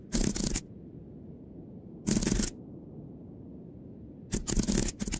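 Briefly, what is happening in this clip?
Computer keyboard typing: quick runs of keystroke clicks with short pauses between them, as lines of code are entered.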